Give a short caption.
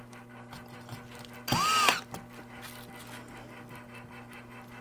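18-volt cordless drill/driver driving small screws into a display's metal bracket, in three short runs with the motor whine winding up and back down each time.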